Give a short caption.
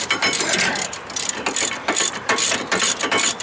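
Hand ratchet wrench clicking in quick runs of sharp clicks as the 17 mm rear caliper bracket bolts are worked loose.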